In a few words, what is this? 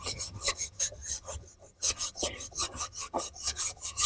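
sandpaper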